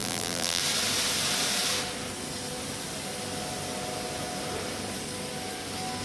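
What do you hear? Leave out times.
1500 W fiber laser cutting machine cutting 2 mm mild steel with compressed air as the assist gas: a steady hiss of the air jet at the cutting head.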